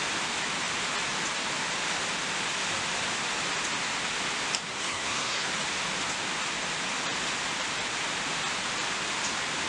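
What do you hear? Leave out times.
A steady, even hiss of noise, like heavy rain or rushing water.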